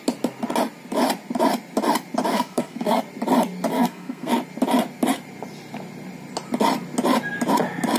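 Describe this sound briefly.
Small hand file rasping across a metal car key blank as the key's cuts are shaped by hand.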